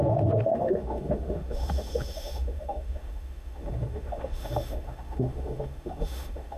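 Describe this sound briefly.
Underwater scuba breathing.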